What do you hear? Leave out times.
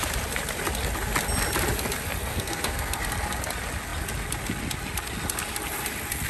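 Cervélo Aspero-5 gravel bike's tyres rolling over an unpaved gravel trail: a steady rumble with many small crackles.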